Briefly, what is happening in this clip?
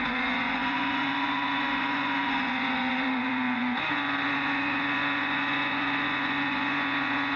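Sport motorcycle engine at speed on a racetrack, heard from a camera on the bike.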